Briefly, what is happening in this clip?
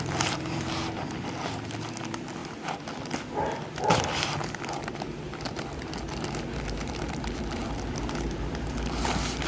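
Plastic courier mailer bag crinkling and rustling as it is handled and cut open with scissors, with many short sharp snips and crackles.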